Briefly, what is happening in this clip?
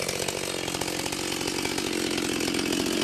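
Stihl MS290 chainsaw fitted with an aftermarket MS390 two-stroke engine, at full throttle under load cutting through a thick oak log.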